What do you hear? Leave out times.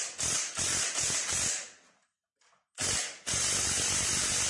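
Cordless impact wrench on the gearbox bolts of a Yağmur 510 walking tractor: a string of short bursts.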